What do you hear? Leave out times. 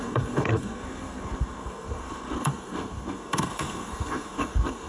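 Honeybees buzzing around an opened wooden hive, a steady hum of many bees, broken by sharp knocks and clicks as the hive boxes are handled.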